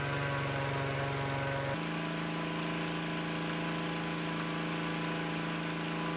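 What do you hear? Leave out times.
Small petrol engine of a hot air balloon inflator fan running steadily, blowing cold air into the balloon envelope during cold inflation.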